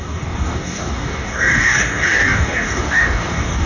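A bird calls in a short series of about four notes, starting about one and a half seconds in, over a steady low rumble.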